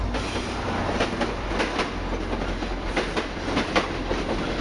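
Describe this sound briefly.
NJ Transit GP40 diesel locomotive passing.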